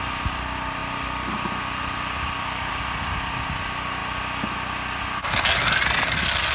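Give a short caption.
Portable generator running steadily.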